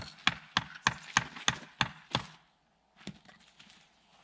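A quick, even run of about eight sharp knocks, roughly three a second, followed by a few fainter ones about three seconds in.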